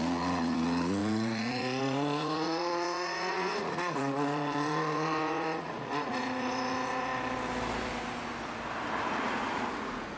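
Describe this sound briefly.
Kawasaki Zephyr 400's air-cooled inline-four, through an RPM aftermarket exhaust, pulling away from a stop and accelerating. Its note rises through the gears.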